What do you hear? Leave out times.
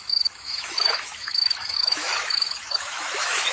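Muddy water sloshing and splashing in a plastic basin as toy vehicles are swished and scrubbed by hand, in several surges.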